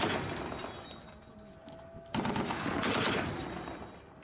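Heavy gunfire from a vehicle-mounted weapon: a loud shot or short burst at the start, another about two and a half seconds in and a third just after it, each with a long fading tail and a high ringing.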